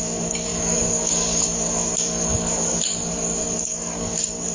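Soft, squishy chewing of a mochi rice cake with the mouth closed, with a few faint mouth clicks over a steady low hum.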